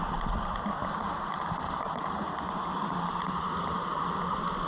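Steady rush of flowing creek water, with a few sharp clicks about two seconds in and again later.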